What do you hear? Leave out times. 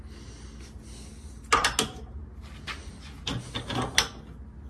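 Metal hardware and a hand tool being handled at a workbench vise: a series of sharp clinks and knocks, irregularly spaced.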